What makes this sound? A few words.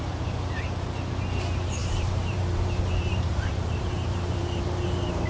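robin nestling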